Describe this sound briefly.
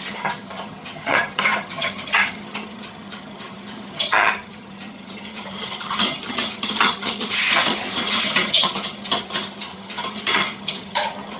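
A cup, a spoon and other dishes clinking and knocking in scattered short clinks as they are handled at a kitchen counter.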